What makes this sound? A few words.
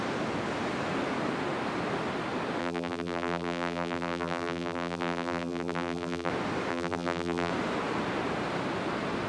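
ocean waves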